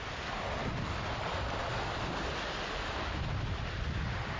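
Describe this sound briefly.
Pacific surf washing and foaming over shore rocks, with wind buffeting the microphone in uneven gusts.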